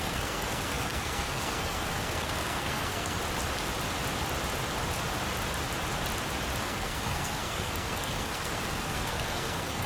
Ave, Ridgewood, NY, USA - Heavy Rain in Ridgewood
Heavyrain in Ridgewood, Queens.